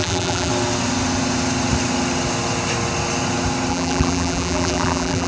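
Mobile crane's diesel engine running steadily while it hoists a chiller unit, with a faint knock about three and a half seconds in.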